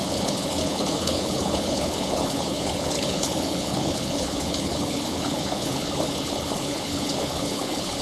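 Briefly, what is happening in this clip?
Heavy rain falling steadily.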